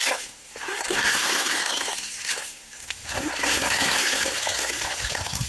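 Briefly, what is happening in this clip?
Cast net being dunked and swished in shallow water, in three spells of splashing.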